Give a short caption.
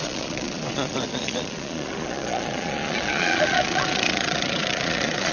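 Small go-kart engines running as karts drive past.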